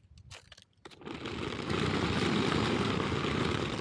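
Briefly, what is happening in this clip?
Remote-control toy police car rolling over coarse asphalt.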